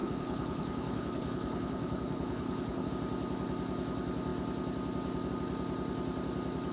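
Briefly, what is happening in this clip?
JR 415 series electric multiple unit standing at a platform, its on-board equipment giving a steady hum with several held tones.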